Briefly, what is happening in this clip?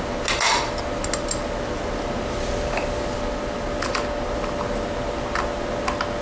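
Scattered light clicks and taps as a SATA hard drive is handled in its drive tray and screws are driven in with a screwdriver.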